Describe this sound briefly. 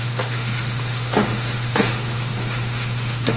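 Ground meat sizzling in a frying pan as it is stirred into tomato sauce.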